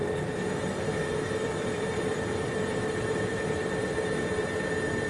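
Stepper motors of a homebuilt CNC router, fitted with penny dampers, driving the Y axis at a steady 54 inches per minute without stalling: a steady electric whine with two even tones.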